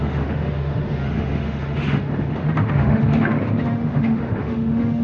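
Diesel engine of a Doosan Solar 140W wheeled excavator running with a steady low hum; a higher steady tone joins about halfway. Scattered light clicks and knocks sound over it.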